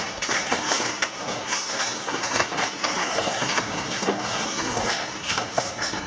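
Masonry and brick rubble falling during a building demolition, crashing and clattering down in a dense, unbroken stream of knocks and impacts.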